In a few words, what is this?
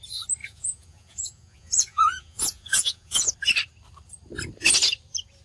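animal calls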